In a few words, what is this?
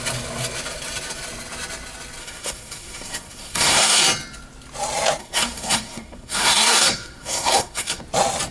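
drain snake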